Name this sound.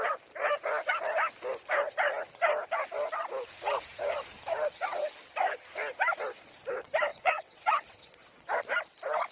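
dog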